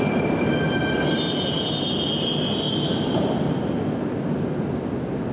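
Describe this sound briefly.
Moscow Metro train arriving at a platform: loud running noise with a steady high whine.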